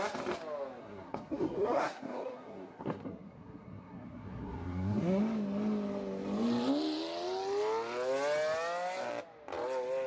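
Liberty Walk widebody Lamborghini Aventador's V12 giving a few sharp throttle blips, then pulling away in a long rising rev. Near the end the sound cuts out briefly and comes back lower in pitch as the car shifts up, then climbs again.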